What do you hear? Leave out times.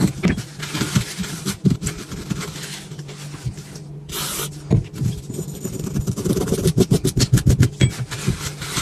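Small metal Beretta gun parts being worked on a workbench.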